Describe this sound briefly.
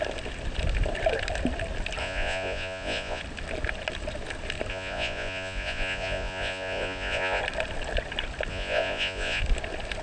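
Underwater sound picked up by a camera moving over a coral reef.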